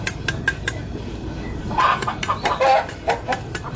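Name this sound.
coconut cracking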